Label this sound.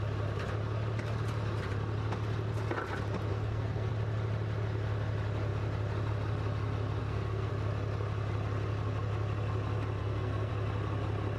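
engine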